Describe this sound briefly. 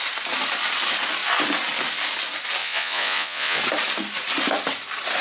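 Plastic bubble wrap crinkling and rustling loudly as it is pulled and crumpled out of a cardboard box.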